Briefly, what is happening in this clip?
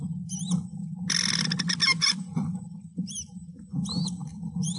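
Sounds from inside an American kestrel nest box while the female feeds a newly hatched chick. Many thin, high chirps are cut across by several sharp, scratchy bursts as she works at the prey and shifts on the nest.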